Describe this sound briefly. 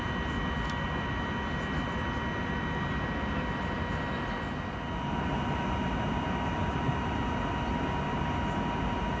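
Steady cabin noise inside an Airbus A321 in flight: a constant rush of air and engine noise with a few faint steady high tones running through it.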